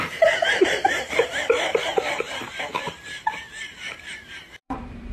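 A person laughing in quick, repeated bursts. Near the end it cuts off abruptly to a quieter, steady low hum.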